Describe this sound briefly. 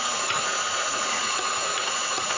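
KitchenAid tilt-head stand mixer running, its motor giving a steady whine as the beater churns butter, flour and cream into crumbs in a stainless-steel bowl that is held by hand rather than locked in place.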